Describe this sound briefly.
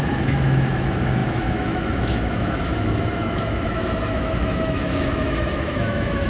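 JR East E531 series electric train heard from inside a motor car while braking to a stop. Several whining tones from the traction motors and inverter fall slowly in pitch as the train slows to a standstill, over a steady rumble of wheels on rail.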